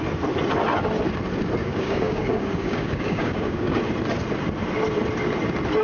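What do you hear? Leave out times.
Ichibata Electric Railway 3000-series electric train (3008F) rolling alongside, a steady running hum with a few clacks of the wheels over rail joints.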